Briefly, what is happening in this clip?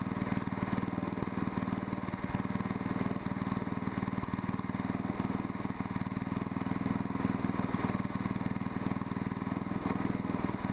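1968 Ariens snowblower's engine running at a steady speed, cold, just after being pull-started.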